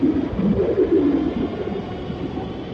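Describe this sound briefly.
Rusich metro train pulling out of the station.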